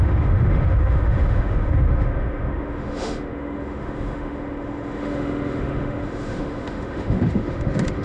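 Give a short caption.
Minn Kota Endura 30 lb thrust electric trolling motor running steadily, a whine of several steady tones, pushing a kayak across the water.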